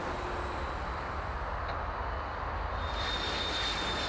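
Jet airliner's engines running at takeoff power: a steady low rumble and rushing noise. A high, thin engine whine comes in about three seconds in and begins to fall in pitch as the aircraft passes.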